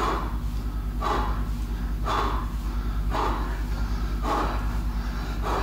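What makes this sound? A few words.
breathing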